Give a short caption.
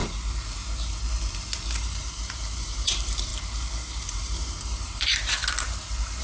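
Tomato sauce sizzling gently in a metal pan over a wood fire.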